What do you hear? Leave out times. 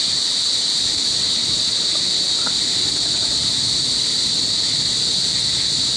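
Evening insect chorus, a steady high-pitched drone of crickets or cicadas.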